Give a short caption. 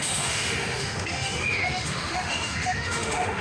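Several birds chirping and calling over one another, many short high notes repeated, over a steady low background rumble.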